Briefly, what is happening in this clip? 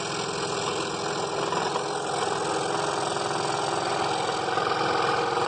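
Scroll saw running, its reciprocating blade cutting an internal curve in half-inch walnut.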